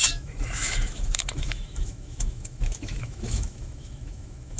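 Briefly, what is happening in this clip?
Vehicle driving, heard from inside the cabin.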